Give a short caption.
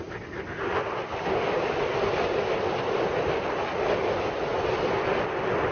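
Wind noise on the microphone from the airflow of a paraglider in flight.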